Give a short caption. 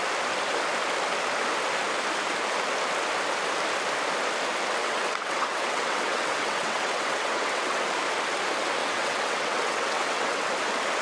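Shallow alpine creek running steadily over cobbles and rocks: an even rushing and babbling of water.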